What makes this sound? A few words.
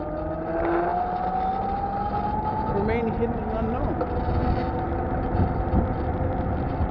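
vehicle motor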